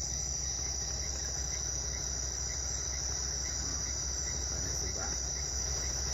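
Evening insect chorus: a steady high-pitched drone, with fainter short chirps repeating several times a second, over a low steady rumble.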